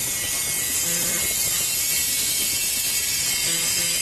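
DFRobot MiniQ 4WD line-follower robot's small electric drive motors running with a faint high buzzing whine as it drives along the line. A low hum comes in briefly twice, about a second in and near the end.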